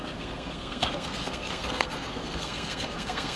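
Wire whisk stirring a thick marinade in a glass bowl: a soft, steady scraping and sloshing, with a few faint clinks of the wires against the glass.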